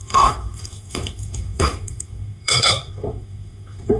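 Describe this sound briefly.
Metal fork stirring a thick, chunky mash in a glass bowl: irregular squelching scrapes with sharp clinks of the fork against the glass.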